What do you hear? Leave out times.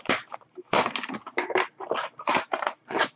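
A pen tip scraping and jabbing at nylon filament tape on a small cardboard box, with irregular crackling, scraping and tearing of tape and cardboard and a few sharper snaps.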